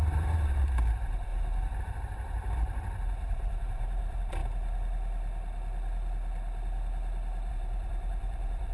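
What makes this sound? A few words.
motorcycle engine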